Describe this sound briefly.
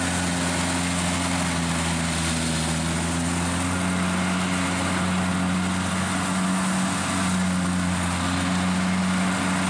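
Kubota DC-70 combine harvester's diesel engine running steadily under load as it cuts and threshes rice.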